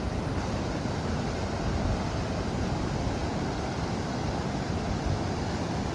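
Small mountain river rushing over boulders and through shallow rapids: a steady, even sound of running water.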